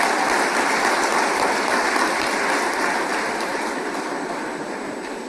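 A large audience applauding, a dense even clapping that eases off slightly toward the end.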